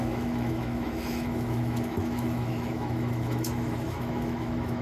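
Electric rotisserie drive of a Beast rotisserie smoker running steadily, turning the racks with a low even hum. A single light click about two seconds in.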